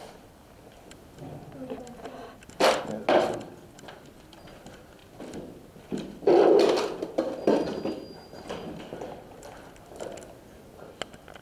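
Footsteps scuffing and crunching over a debris-strewn concrete floor, with brief indistinct voices. A few louder bursts stand out, two about two and a half seconds in and the loudest just past halfway.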